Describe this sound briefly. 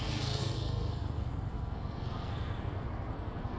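Motorcycle engine running steadily while riding through city traffic, with wind noise on the microphone.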